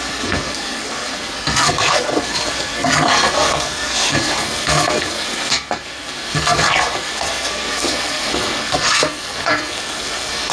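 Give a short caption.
Battered eggplant cubes sizzling steadily as they deep-fry in canola oil.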